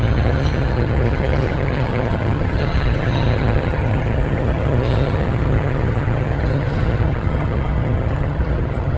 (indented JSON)
{
  "title": "cologne, mediapark, cinedom, foyer - cinedom, move up",
  "date": "2010-10-10 18:00:00",
  "description": "move from ground level to 3rd floor by elevators and escalators.\n(binaural, use headphones!)",
  "latitude": "50.95",
  "longitude": "6.94",
  "altitude": "58",
  "timezone": "Europe/Berlin"
}